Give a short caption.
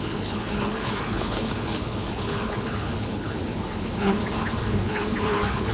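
Honeybees at the hive entrance giving a steady, low hum from a calm colony settling for the evening.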